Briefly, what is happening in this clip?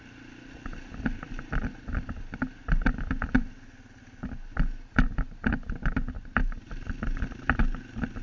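Off-road vehicle's engine running under way on a rough dirt trail, buried under heavy, gusty wind buffeting on the helmet camera's microphone, with many quick knocks and jolts.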